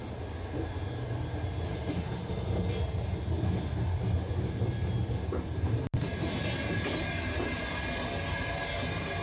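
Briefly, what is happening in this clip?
Passenger railway carriage running along the track, a steady rumble of wheels on rails heard from inside the car, with a couple of sharp knocks along the way.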